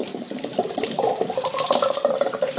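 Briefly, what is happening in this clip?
Water spurting and running out of an opened Delta 1700 series tub/shower valve body as its cartridge is pulled out. It is leftover water in the line draining while the main supply is shut off. Small clicks of the plastic cartridge being handled come through the water.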